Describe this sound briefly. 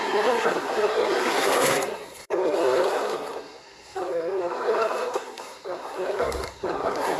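Small electric motor and gears of a toy radio-controlled SUV whining as it drives through sand, over a grainy scraping. The sound breaks off abruptly several times and picks up again.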